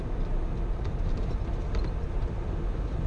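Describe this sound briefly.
Freightliner Cascadia semi truck driving, heard from inside the cab: a steady low engine rumble with road noise.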